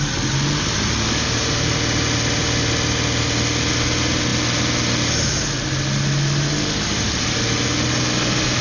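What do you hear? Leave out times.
Isuzu VehiCROSS's DOHC 24-valve V6 running at slightly raised revs, held up by hand at the throttle while Sea Foam spray is fed into the intake of the fully warmed engine to decarbonize it. The revs rise and fall a little, with a steady hiss over the engine.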